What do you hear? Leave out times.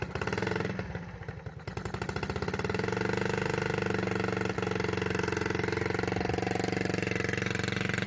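A few faint clicks.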